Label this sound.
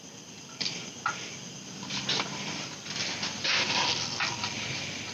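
exhaust handling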